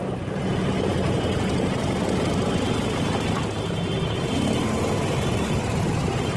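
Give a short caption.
Ural UH 750 motorcycle's flat-twin engine running under way, its pitch rising and falling several times as the bike speeds up and slows, over road and wind noise.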